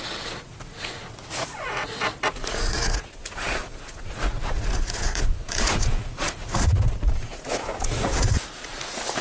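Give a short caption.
Irregular rustling and scraping of something being handled.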